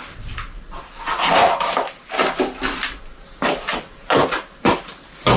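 Kitchen utensils and cookware being handled: a scraping stretch, then a run of sharp knocks and clacks in the second half.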